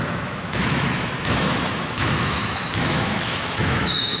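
A basketball being dribbled on a wooden court, bouncing about once every three quarters of a second. Sneakers squeak on the floor, most plainly near the end.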